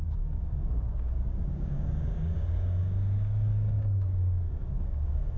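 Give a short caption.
A 2015 Nissan NT400 Cabstar's diesel engine, heard from inside the cab, pulling away and accelerating. The engine note rises and drops several times as it goes up through the gears.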